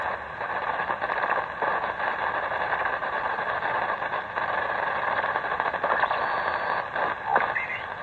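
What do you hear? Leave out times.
Tecsun PL-600 shortwave receiver in SSB mode being tuned across the 20-metre amateur band: a steady hiss of band noise.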